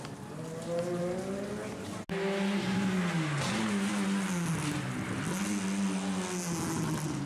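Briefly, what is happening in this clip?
Small front-wheel-drive rally cars, Peugeot 106s among them, driven hard past the camera: engines revving high, pitch climbing and dropping again and again through gear changes and lifts, over steady tyre noise.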